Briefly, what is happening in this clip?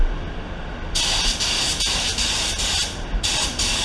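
Compressed-air gravity-feed spray gun spraying clear coat, hissing in on-off bursts as the trigger is pulled and released.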